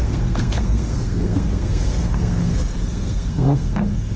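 Wind buffeting the camera microphone, a steady low rumble, with a few faint clicks in the first second.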